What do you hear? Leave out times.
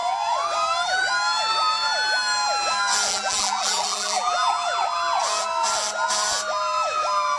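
Several fire truck sirens sounding at once as the trucks pass: slow wails that fall and rise, overlapping with stretches of fast yelping sweeps.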